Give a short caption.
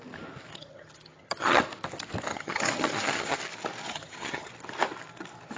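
Clear plastic shrink wrap being torn off a trading-card hobby box, crackling and crinkling with many sharp snaps.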